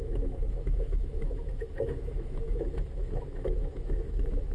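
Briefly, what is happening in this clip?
Steady wind rumble on a GoPro in its waterproof housing aboard a moored boat, with choppy harbour water slapping the hull in an uneven wash.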